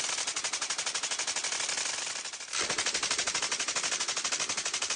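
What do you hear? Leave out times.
MG-42-pattern belt-fed machine gun firing at its very high rate: about ten short bursts with pauses between them.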